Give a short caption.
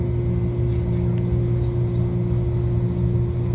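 Steady low machine hum with a constant droning tone.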